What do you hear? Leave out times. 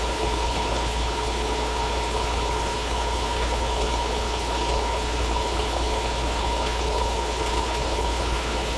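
Window air conditioner running with a steady, unchanging hum: a low drone with two faint steady tones over it.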